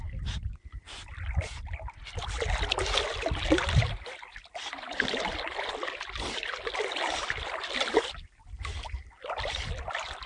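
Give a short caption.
Water sloshing and splashing close to the microphone as a Siberian husky swims.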